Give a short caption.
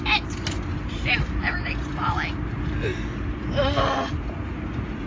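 Car cabin noise while driving: a steady low road rumble with a faint engine hum, with short scattered sounds over it.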